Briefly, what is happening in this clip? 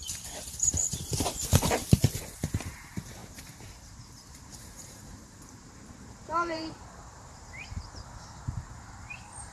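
A pony's hooves thudding on grass turf as it canters loose around the field.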